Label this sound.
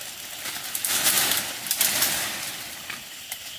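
rustling leaves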